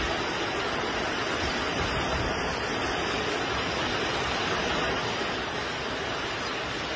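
Wind rushing over the microphone together with surf breaking on the beach, a steady dense rush of noise that grows a little quieter near the end.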